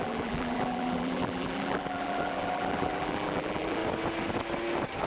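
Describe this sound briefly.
Mitsubishi Lancer Evolution IX's turbocharged four-cylinder engine heard from inside the cabin at track pace, its pitch climbing and dropping back several times through the gears and corners.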